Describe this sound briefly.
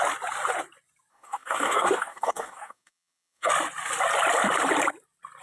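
Water splashing and sloshing in irregular bursts as people wade through deep water, a surge with each stride.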